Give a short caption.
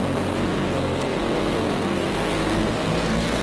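1991 Craftsman GT6000 garden tractor's 20-horsepower Onan engine running while mowing grass.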